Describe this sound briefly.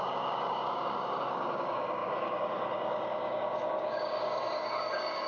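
O gauge model of a DB V100 diesel running along sectional track with goods wagons: the steady running sound of its factory-fitted DCC sound decoder's diesel engine, mixed with the rolling of the wheels on the rails.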